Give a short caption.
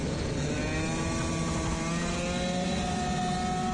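Two-stroke racing moped with a variator running flat out, heard onboard.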